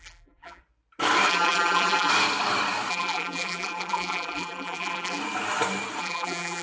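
Electric countertop blender switched on about a second in, grinding chillies, shallots, garlic, ginger and anchovies with water into a chilli paste. It starts loudest while the chunks are being chopped, then settles into a steady run as the mix turns to paste.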